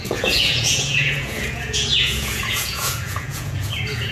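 Small birds chirping in short, quick downward-sweeping calls a few times, over a steady low hum.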